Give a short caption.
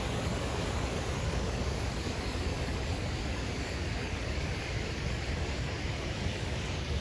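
Steady, even rushing of a large waterfall, Athirappilly Falls, heard across the valley, with no change in level.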